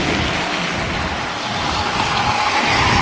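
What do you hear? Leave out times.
Road traffic passing close by: cars and heavy trucks driving past one after another, engine rumble and tyre noise swelling and fading with each vehicle.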